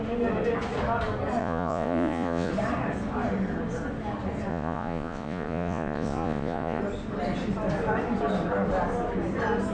and we finish up breakfast...